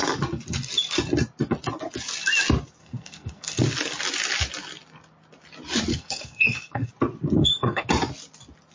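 A plastic bag crinkling and rustling, with irregular knocks and clacks as a tortilla press is closed and pressed down on a ball of dough.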